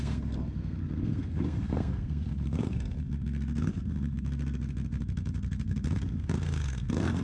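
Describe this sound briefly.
Can-Am Renegade 1000's V-twin engine through an aftermarket RJWC exhaust: its pitch drops as the quad slows.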